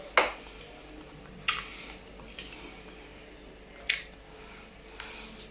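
Mouth biting and eating at a banana with no hands: a few short, sharp wet smacks and clicks from lips and teeth working the peel and fruit, spaced irregularly a second or more apart.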